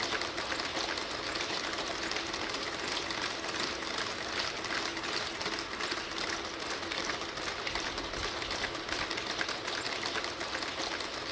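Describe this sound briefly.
A team of Boston Dynamics Spot quadruped robots walking in step while towing a box truck. Their electric leg motors make a steady hum, and many feet tap rapidly on asphalt in a continuous mechanical clatter.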